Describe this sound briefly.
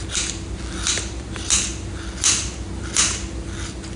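Scissors snipping through a foam squishy toy.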